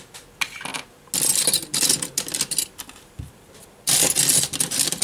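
Hand handling noise over an opened iPad: a few small clicks, then two loud stretches of crackly scraping and rustling, the second starting about three and a half seconds in.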